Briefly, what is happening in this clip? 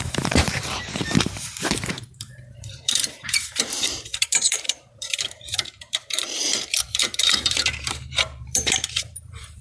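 Fuzzy blankets being rummaged and pulled around on metal store shelving, with rustling and knocking close to the phone's microphone in irregular bursts.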